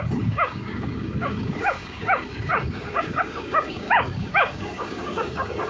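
Eleven-day-old golden retriever puppies squeaking and whimpering: a quick string of short, high squeals, about two or three a second, loudest a little past the middle.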